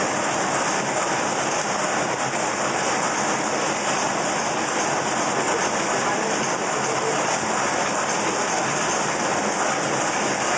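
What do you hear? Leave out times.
Puffed-snack extrusion line machinery running: a steady, even noise with no distinct rhythm or single event.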